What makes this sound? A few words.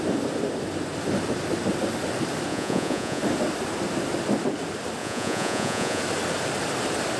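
train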